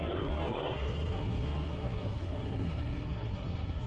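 Motorcycle under way: steady engine and road noise with wind rushing over the microphone.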